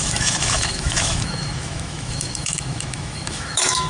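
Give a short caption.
Hands breaking apart and cleaning raw sea crabs over steel bowls, with occasional sharp cracks and clinks of shell and metal.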